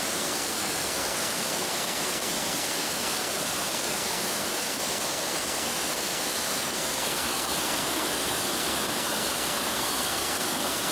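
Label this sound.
water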